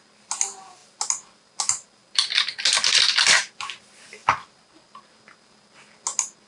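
Typing on a computer keyboard: a few separate keystrokes, then a quick run of typing about two and a half seconds in, then scattered single clicks.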